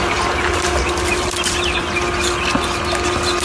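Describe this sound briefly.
Gill net and its plastic floats rustling and clicking as the net is paid out by hand, over water lapping.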